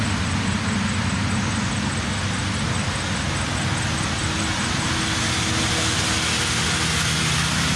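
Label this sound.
vehicle engine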